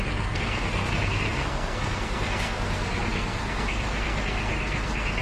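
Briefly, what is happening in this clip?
1964 Massey Ferguson 35X tractor's Perkins three-cylinder diesel engine running steadily just after starting, now fed by a newly fitted fuel lift pump.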